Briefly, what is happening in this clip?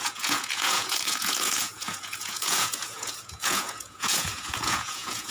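Black plastic parcel wrapping crinkling and tearing as it is pulled off a cardboard box by hand.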